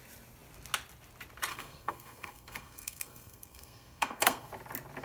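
Scattered light metallic clicks and taps as a lawnmower's recoil starter is set onto the engine and its 10 mm nuts are fitted by hand, with a short cluster of louder clicks about four seconds in.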